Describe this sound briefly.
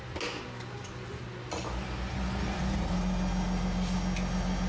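Wood lathe.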